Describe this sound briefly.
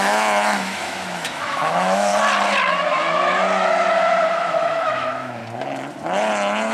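Rally car engines revving hard and falling back through tight turns, with tyres squealing and skidding. Several cars are heard one after another.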